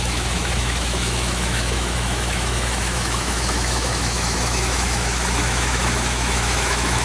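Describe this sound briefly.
Water from a pump-fed rock waterfall trickling and splashing over stone ledges into a koi pond, steady throughout, with a low steady hum underneath.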